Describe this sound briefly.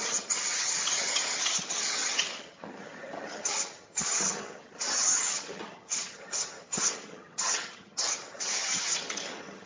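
Aerosol spray-paint can hissing in many short bursts, each cut off sharply.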